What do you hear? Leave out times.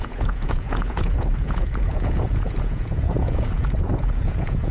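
Wind buffeting the microphone of a mountain bike's on-board camera, with the tyres and frame rattling and knocking over rough trail.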